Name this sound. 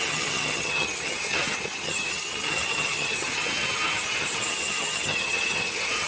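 electric drill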